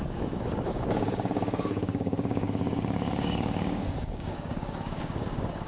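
Motorcycle engine running as the bike is ridden, a steady stream of exhaust pulses. The engine note is fuller from about a second in until about four seconds in.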